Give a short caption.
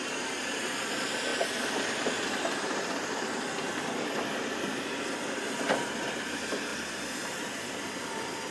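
Steam wagons driving past on the road, their engines running with a mechanical clatter.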